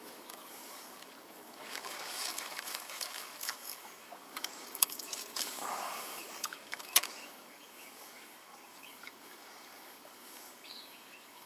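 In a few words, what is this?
handling noise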